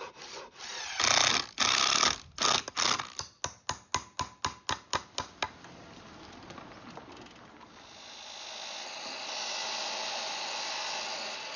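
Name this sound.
scraping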